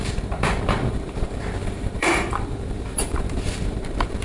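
Glass pot lid being set on a cooking pan: a few light clinks, the loudest about two seconds in.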